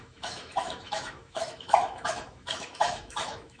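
A dog lapping water from a bowl, in a steady rhythm of about three laps a second.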